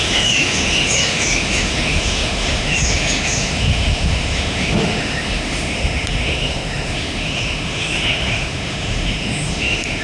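Many small wild birds singing and chirping at once, a faint morning chorus of quick rising and falling chirps from the wooded slopes, with a couple of sharp ticks.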